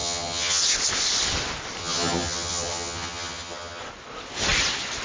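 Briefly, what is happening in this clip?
A quilted hammock underquilt and hammock fabric rustling and swishing as they are pulled and smoothed by hand.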